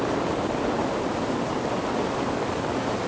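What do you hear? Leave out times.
Ski boat's engine running steadily at speed with a low hum, under a loud rush of water spray from a barefoot skier's feet and the wake, with wind buffeting the microphone.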